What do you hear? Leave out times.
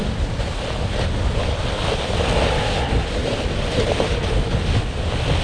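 Wind buffeting the microphone in a steady rumble, with a hiss that swells and fades as the camera slides downhill over snow.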